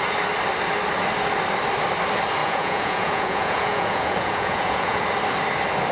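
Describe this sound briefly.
A diesel locomotive hauling a freight train approaches.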